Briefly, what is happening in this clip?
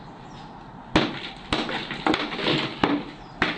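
Hammer blows chipping at the concrete seal of a tomb niche, breaking it open.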